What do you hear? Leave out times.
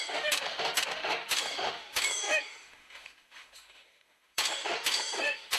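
Rapid semi-automatic pistol fire at steel plate targets.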